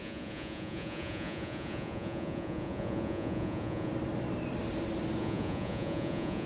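Steady mechanical hum of factory machinery with a low, unchanging tone under it. A hiss rides on top and drops away twice.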